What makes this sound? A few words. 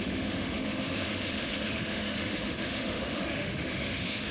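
diesel locomotive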